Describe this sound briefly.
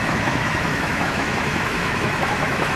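Freight train grain hopper wagons rolling past with a steady rumble and wheel clatter.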